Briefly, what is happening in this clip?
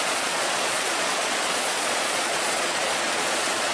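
River Moy in flood, rushing through the arches of a stone bridge and churning in whitewater.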